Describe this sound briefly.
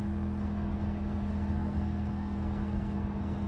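Triumph Tiger 900 Rally Pro's three-cylinder engine through its stock exhaust, heard onboard while cruising at a steady, even pace. An annoying buzzing comes from the rattling licence plate.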